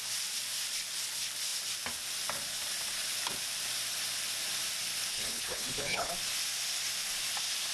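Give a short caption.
Thick bolognese sauce sizzling steadily in an aluminium frying pan over a gas burner turned slightly down, with a few sharp clinks and scrapes of a metal spoon against the pan as it is stirred.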